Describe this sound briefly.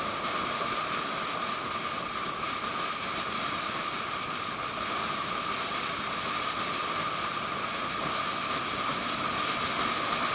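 Motorcycle on the move at a steady road speed, recorded from the handlebars: a continuous engine drone mixed with wind rush.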